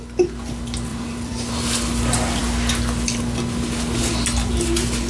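Close-miked eating of a taco salad with Flamin' Hot Doritos: wet squishing and scattered crisp crackles, over a steady low hum.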